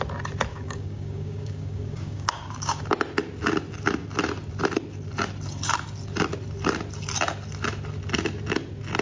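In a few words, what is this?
ice crunching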